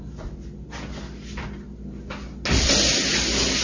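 Aerosol spray can giving one long, even hiss that starts suddenly about two and a half seconds in.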